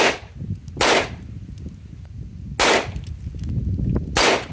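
Four shots from a Glock 17 9mm pistol, fired at an uneven pace: two about a second apart, then a pause, then two more.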